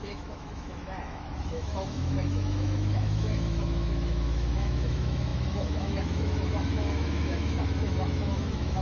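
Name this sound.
bus engine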